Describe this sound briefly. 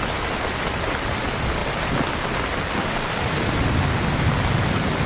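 Heavy rain pouring steadily onto the streets, with low rumbles swelling now and then.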